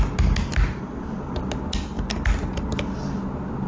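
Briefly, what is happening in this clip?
Typing on a computer keyboard: a short run of irregular key clicks, bunched in quick groups.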